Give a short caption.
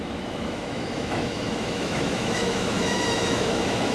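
JR 115 series electric multiple unit pulling out of the station: traction motors and wheels on the rails, growing louder as the cars run past, with the motor note rising as it picks up speed. Thin high-pitched tones come and go later as the last cars go by.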